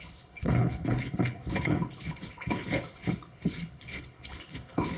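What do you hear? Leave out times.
Stone pestle knocking and grinding against a stone mortar (Indonesian cobek and ulekan) as chilies, tomatoes and fried anchovies are crushed into sambal.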